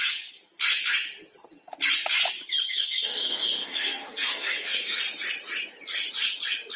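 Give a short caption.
Birds chirping and calling: repeated bursts of rapid, high-pitched notes with short pauses between them.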